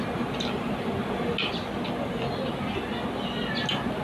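Close-up eating sounds: wet mouth clicks and smacks while chewing, a few sharp ticks with the loudest about one and a half seconds in, over a steady low hum.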